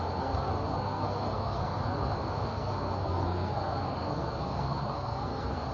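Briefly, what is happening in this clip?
Steady insect chorus: a constant high-pitched trill that holds unchanged throughout, over a faint even background hiss.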